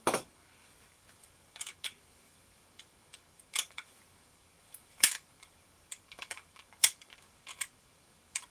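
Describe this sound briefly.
Glock and S&W SD9VE pistols being field-stripped by hand: irregular metallic clicks and clacks of slides, springs and barrels, with a few heavier knocks as parts are set down on a wooden bench.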